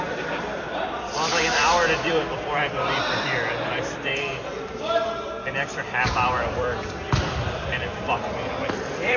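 Players' voices carrying in a large gym, with one sharp smack of a volleyball about seven and a half seconds in.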